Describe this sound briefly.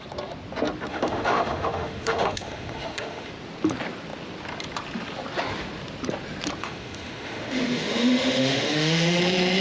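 Irregular metal clanks and knocks of hooks and gloved hands on an aluminium tree ladder and its steel safety cable during a climb.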